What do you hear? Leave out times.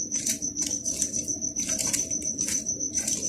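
Stickerless 3x3 speed cube's plastic layers being turned quickly through an OLL algorithm: a fast, irregular run of quiet clicks and clacks.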